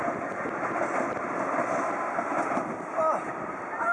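Light rail train running past on the tracks below, a steady noise of wheels and motors.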